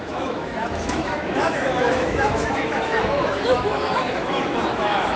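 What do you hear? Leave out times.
Spectators chattering and calling out, many voices overlapping at once.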